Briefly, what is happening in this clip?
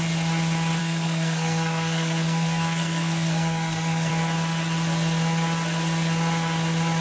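Mirka electric random orbital sander sanding a pine board with an 80-grit mesh disc.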